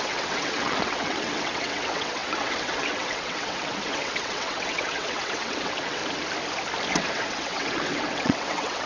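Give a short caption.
A small forest brook trickling steadily.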